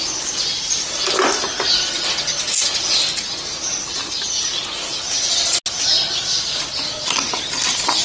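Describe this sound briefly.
Handfuls of shredded red cabbage rustling as they are pushed through a stainless steel funnel into a glass jar, with scattered clicks and knocks of metal on glass.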